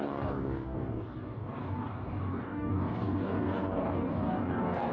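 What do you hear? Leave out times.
North American Harvard trainers' radial engines and propellers droning as the planes make low passes.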